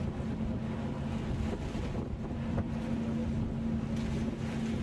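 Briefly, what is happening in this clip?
Motorboat engine running steadily on the water.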